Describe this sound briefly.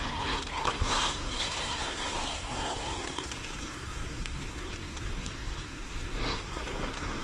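Water splashing and churning as a hooked alligator of about six feet thrashes on the line, fighting with its tail, with a few louder splashes along the way.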